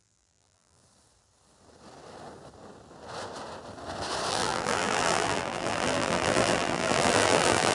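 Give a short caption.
Anar fountain firework spraying its sparks against a brick.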